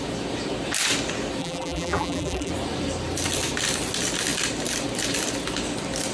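One sharp tap about half a second in as a strawberry is dipped in the bowl of melted chocolate. From about three seconds in come soft rustling and light ticks as a chocolate-coated strawberry is set down on paper.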